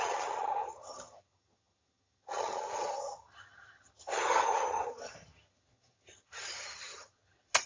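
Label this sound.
breathing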